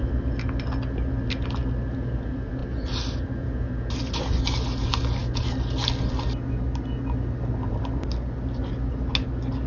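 Silicone spatula stirring a thick soy-based seasoning sauce in a glass measuring cup: faint wet scraping and small clinks against the glass. A short rustle about two and a half seconds in, as ingredients are tipped in, all over a low steady hum.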